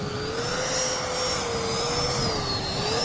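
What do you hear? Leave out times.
FMS F-16's 70mm electric ducted fan whining in flight, its pitch rising and falling with the throttle.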